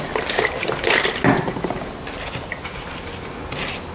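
A few faint, light taps and clicks from handling a paintbrush and makeup palette, the loudest about one and a half seconds in, over quiet room tone.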